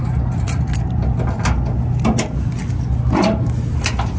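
Keys jangling and clicking in the lock of a Subaru Sambar truck's rear engine-access panel, then a clunk about three seconds in, the loudest sound, and a smaller knock after it as the panel is unlatched and swung down.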